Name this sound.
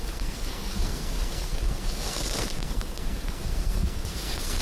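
rustling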